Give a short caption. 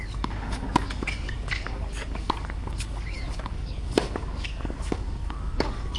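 Tennis ball being hit back and forth by rackets during a rally on an outdoor hard court.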